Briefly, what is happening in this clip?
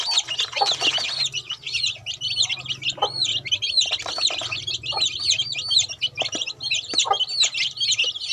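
A brood of chicks peeping continuously, with many short high chirps overlapping. Through it runs a rapid patter of light clicks, their beaks pecking feed in a plastic tray.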